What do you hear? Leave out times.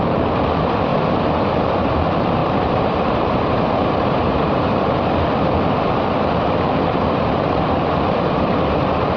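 Whitewater cascade tumbling over rocks close to the microphone: a loud, steady rush of churning water.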